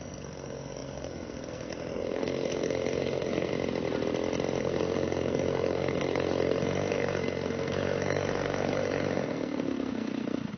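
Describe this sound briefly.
Engine of a giant-scale Seagull Japanese Zero RC airplane running with the propeller turning.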